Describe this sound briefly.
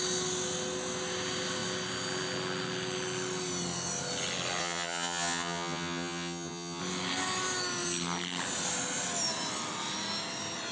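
Align T-Rex 500 electric RC helicopter in flight: a steady motor and rotor whine whose pitch shifts as it manoeuvres, with rising and falling whooshes of the blades as it passes.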